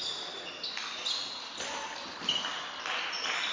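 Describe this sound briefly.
Table tennis balls clicking off bats and tables in an irregular patter from several tables at once, echoing in a large sports hall.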